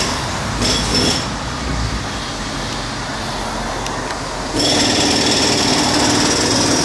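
A small electric motor in the car runs steadily for about three seconds, starting about four and a half seconds in, with a steady low tone and a steady high tone. A shorter run of the same kind comes about half a second in.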